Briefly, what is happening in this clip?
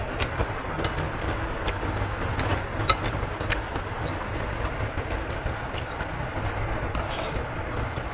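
Metal spoon and fork clinking against a ceramic bowl of noodle soup.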